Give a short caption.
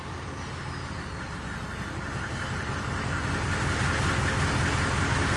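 6.5 L turbo diesel V8 through a 4-inch straight-piped exhaust, idling between quick free revs.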